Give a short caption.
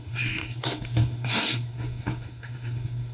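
Light typing on a computer keyboard: scattered soft key clicks.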